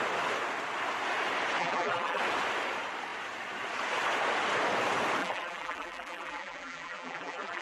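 Small waves breaking and washing up a pebble beach, the surf swelling and ebbing every two to three seconds, fading out at the end.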